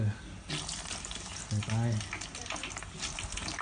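Breaded cheese sticks frying in a pan of hot oil over low heat: a light, steady crackling sizzle.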